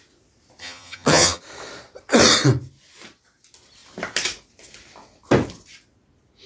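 Doberman giving four short, breathy huffs at intervals of a second or two, the loudest about two and a half seconds in.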